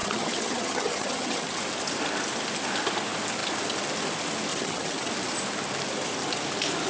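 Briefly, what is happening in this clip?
Steady hiss and patter of falling water drops on leaves and branches.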